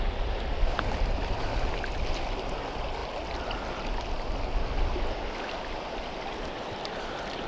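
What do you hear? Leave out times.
River water running steadily over rocks, with a low rumble underneath.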